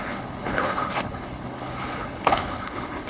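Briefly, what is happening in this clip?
A hand tool chopping into a tree's branches.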